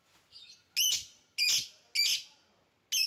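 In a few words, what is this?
lovebird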